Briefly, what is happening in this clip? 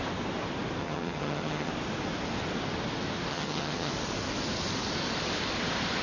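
Whitewater rapids rushing in a steady roar of moving water, with wind buffeting the microphone.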